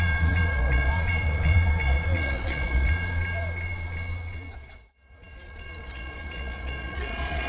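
A Caltrain train runs with a low rumble while a bell rings in quick, even strokes, typical of a level-crossing warning bell. The sound cuts out about four and a half seconds in, then returns with the bell. A train horn comes in near the end as another train approaches.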